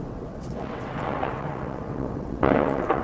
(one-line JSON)
{"title": "Berlin Bürknerstr., backyard window - new years eve", "date": "2009-12-31 23:30:00", "description": "new years eve, fireworks 30 min before midnight, snowing", "latitude": "52.49", "longitude": "13.42", "altitude": "45", "timezone": "Europe/Berlin"}